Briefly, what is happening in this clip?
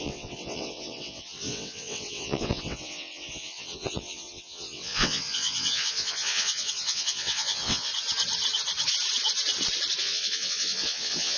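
An angle grinder with a flap disc grinds the rusty steel head of a claw hammer held in a vise.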